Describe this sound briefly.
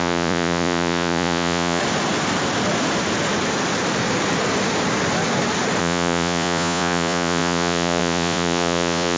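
Floodwater rushing through an open reservoir sluice gate and crashing into churning white water below: a loud, steady rush of water released from a lake in flood.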